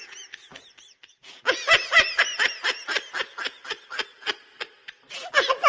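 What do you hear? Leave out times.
Someone laughing in quick repeated bursts.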